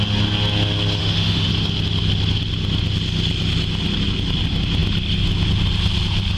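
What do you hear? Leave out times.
A PZL M-18 Dromader's nine-cylinder radial engine running on the ground, with a heavy diesel fire-truck engine idling close by. The mix stays steady and loud.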